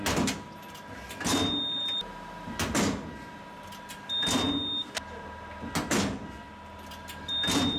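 Press brake with a round punch die punching holes in aluminium sheet, about four strokes a few seconds apart. Each stroke brings sharp knocks and a short high whine, over the machine's steady hum.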